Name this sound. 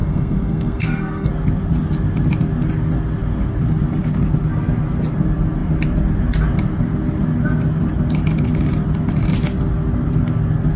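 pliers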